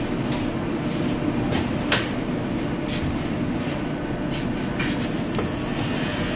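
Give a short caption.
Düsseldorf Airport SkyTrain suspended monorail car running along its track, heard from inside the cabin. It makes a steady drone.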